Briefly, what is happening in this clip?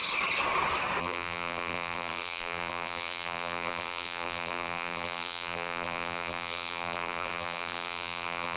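Steady rush of flowing river water, with several short, high-pitched bursts over it.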